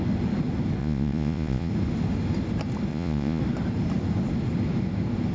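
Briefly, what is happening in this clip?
Boeing 737-800 cabin noise heard from a seat over the wing on final approach: a loud, steady rumble of engines and rushing air.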